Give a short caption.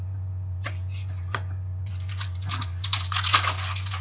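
Hockey trading cards being handled and sorted by hand.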